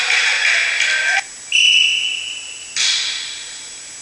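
A referee's whistle blown once in a sports hall, a single steady high note of about a second that starts and stops sharply, over the noise of the gym; in volleyball it signals the server to serve.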